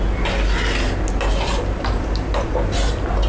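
Metal ladle stirring tomato rasam in a stainless steel pan, with scattered light clinks and scrapes of metal against the pan.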